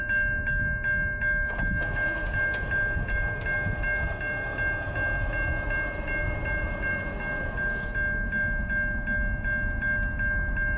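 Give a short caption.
Level-crossing warning bell ringing in a steady beat.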